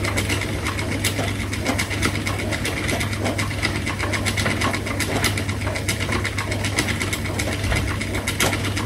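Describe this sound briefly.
Spinning wheel running steadily while plying yarn: a continuous mechanical whirr made of fast, fine clicking over a steady low hum.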